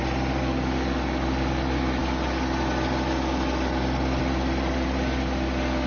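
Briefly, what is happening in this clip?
Yanmar compact tractor's diesel engine running at a steady speed, close up from the operator's seat while the front loader handles hay bales.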